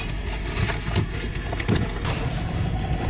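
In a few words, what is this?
heat gun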